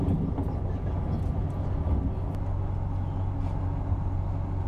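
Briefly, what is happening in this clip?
Diesel passenger train heard from inside the carriage: steady engine and running hum with rapid clicks from the wheels on the rails.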